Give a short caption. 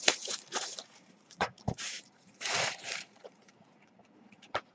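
Plastic shrink-wrap being torn and crinkled off a cardboard box of trading cards, in irregular rips and crackles with short pauses and one sharp click part-way through.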